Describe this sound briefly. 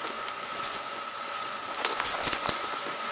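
Plastic LEGO bricks clicking and knocking as they are handled and pressed onto a baseplate: sharp, irregular clicks.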